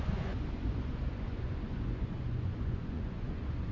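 Wind on the microphone: a steady rushing noise with a fluttering low rumble.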